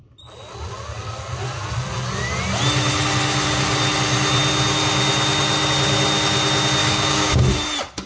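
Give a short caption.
Small electric drill boring a hole into the plastic interior of an H0-scale model railway coach.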